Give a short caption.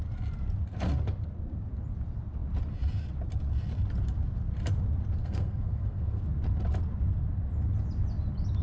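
Wind rumble on the microphone and road noise during a bicycle ride, broken by sharp knocks and rattles.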